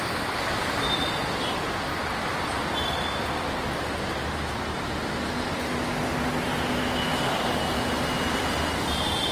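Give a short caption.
Steady city road traffic: car, bus, motorcycle and auto-rickshaw engines with tyre noise.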